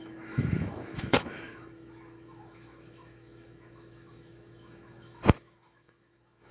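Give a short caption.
Volume Lighting Minster ceiling fan running, a faint steady whoosh and hum.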